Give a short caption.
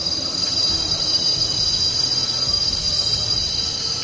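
A shrill tropical insect chorus holding one steady high tone over a low hiss.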